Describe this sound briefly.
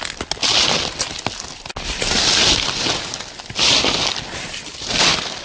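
Footsteps crunching through a thick layer of dry fallen leaves: five rustling, crackling steps at a slow walking pace.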